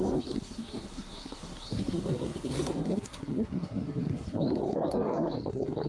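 Subaru Forester's flat-four boxer engine running at the tailpipe, heard as a low rumble that swells and drops irregularly with wind on the microphone. A small bird chirps a short rising note about twice a second throughout, pausing for about a second midway.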